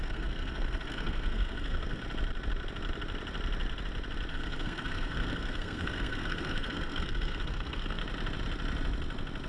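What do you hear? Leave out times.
Kubota walking tractor's single-cylinder diesel engine running steadily, working to pull a trailer through deep mud and water.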